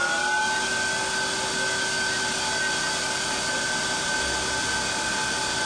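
ACER E-Lathe 1440V speed lathe's spindle drive spinning up under its variable-frequency drive. A rising whine levels off about a second in, then holds steady at top speed, about 2,300 rpm.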